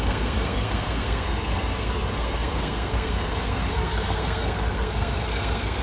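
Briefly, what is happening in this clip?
Fiat ALn 668 diesel railcar approaching and running past close by.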